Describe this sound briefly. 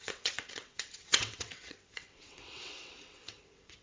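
Tarot cards shuffled by hand.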